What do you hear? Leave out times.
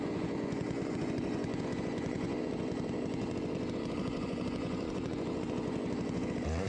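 Holzfforma G660 92cc two-stroke chainsaw running steadily just after starting.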